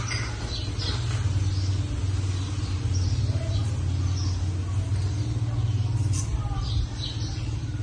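Steady low hum with faint high chirps scattered through it.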